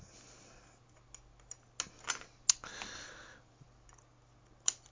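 Flush cutters snipping the excess resistor leads off the back of a soldered circuit board: a string of sharp clicks, the loudest three in quick succession about two seconds in and another near the end.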